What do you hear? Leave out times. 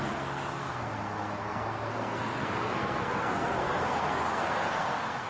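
City street traffic: cars driving through an intersection, a steady wash of road noise.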